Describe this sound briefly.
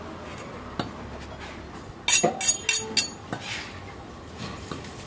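Butcher's steel knife and cleaver clinking.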